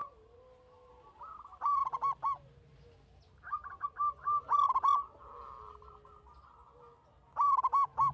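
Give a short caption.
Zebra dove (perkutut), a local Indonesian bird, singing loudly.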